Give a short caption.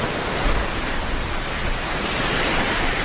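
Surf washing on a sandy beach, with wind rumbling on the microphone.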